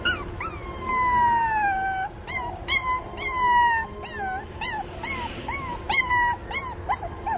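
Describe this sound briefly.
A puppy crying for its mother: long whines that fall in pitch, mixed with short high yelps.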